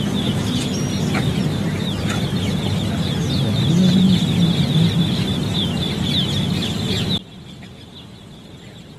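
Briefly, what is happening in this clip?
Outdoor ambience of birds calling over a steady high chirring.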